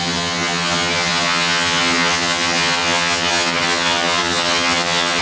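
Man-made waterfall rushing steadily over rockwork, growing slowly louder.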